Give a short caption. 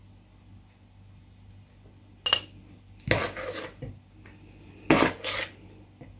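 Spoon scraping wet fish-roe mixture from a mixing bowl and knocking against a glass jar as it is filled, about five separate scrapes and clinks.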